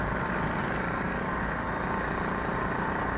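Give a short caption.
Minibike's small single-cylinder four-stroke engine running under throttle on the move, its pitch rising and falling a little through the lap, with wind buffeting the microphone.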